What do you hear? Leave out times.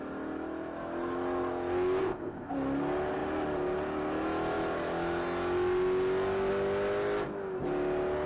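A Spec Corvette's V8 heard from inside the car, driven hard on track.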